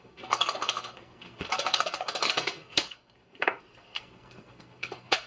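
Crunching of buttered toast being bitten and chewed, in two crisp crackling bursts over the first three seconds, then a sharp click and a few scattered taps.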